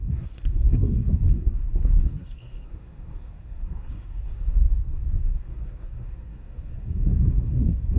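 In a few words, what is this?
wind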